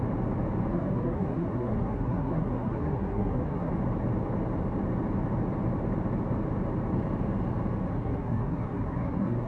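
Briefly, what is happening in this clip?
Diesel lorry engine idling steadily, heard from inside the cab.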